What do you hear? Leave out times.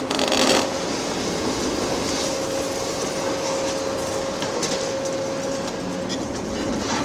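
Caterpillar 390F L excavator working a Hydraram HCC-95V hydraulic concrete crusher on a bridge, its engine and hydraulics running with a steady hum. Irregular cracks and knocks of concrete being crushed and breaking come through over it.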